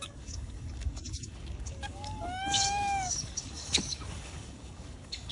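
Macaque coo calls: a short call about two seconds in, then a longer one that rises and falls in pitch. A sharp click about four seconds in.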